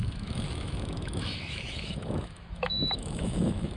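Wind rumbling on the microphone on an open boat, with a single click and a short high beep about three seconds in.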